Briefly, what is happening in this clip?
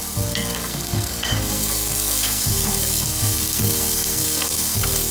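Sliced onion sizzling in hot oil in a non-stick pan while it is stirred with a wooden spoon, with short scrapes of the spoon against the pan.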